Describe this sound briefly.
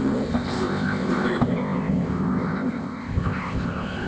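Red Dodge Ram pickup doing burnout donuts: the engine is held at high revs, wavering slightly up and down, while the rear tires spin and squeal against the pavement.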